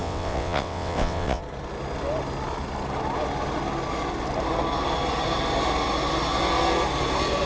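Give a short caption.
Motorcycle engine idling steadily.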